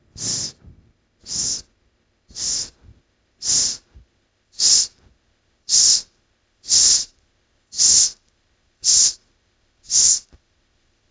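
A man's voice hissing short "sss" sounds into a dynamic microphone through a Soundcraft EFX8 mixer, eleven times at about one a second, while the channel's high-frequency EQ knob is turned. The hisses grow louder through the first two-thirds, and there is a short pause before the last one.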